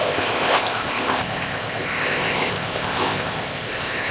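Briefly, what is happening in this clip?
Waves washing onto the shore, with wind buffeting the microphone.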